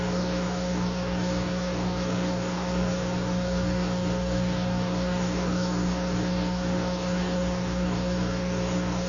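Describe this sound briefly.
Steady electrical mains hum made of several fixed tones over a faint hiss.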